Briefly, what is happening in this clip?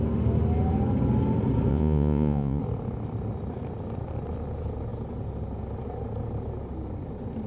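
Caterpillar C13 diesel engine of a 2007 MCI D4500CL coach, heard from on board, running steadily under way.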